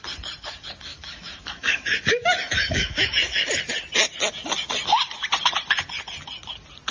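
Laughter in quick, chopped pulses, getting louder about one and a half seconds in.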